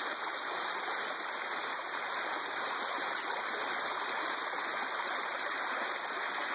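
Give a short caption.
Shallow rocky stream running over stones: a steady rush of flowing water.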